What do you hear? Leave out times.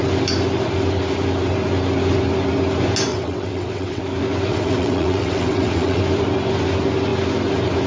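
Hot oil with cumin seeds and ground spices sizzling in a metal kadhai, over a steady background hum.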